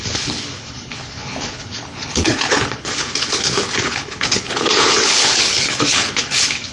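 A few sharp clicks and knocks about two and a half seconds in, then several seconds of rustling and crinkling with scattered taps: a toy's plastic packaging being handled.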